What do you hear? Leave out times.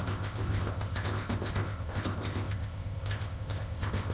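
A farm tractor's diesel engine running steadily with a lot of clatter.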